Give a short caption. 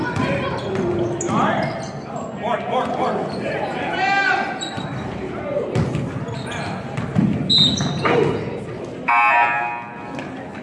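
Basketball bouncing on a hardwood gym floor, with repeated thuds, amid shouting voices of players and spectators echoing in a large gym.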